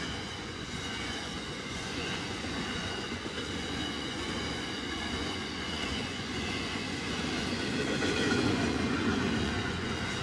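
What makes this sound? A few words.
freight train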